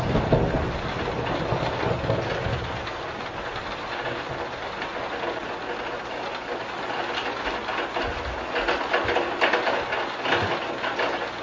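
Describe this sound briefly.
Steady heavy rain.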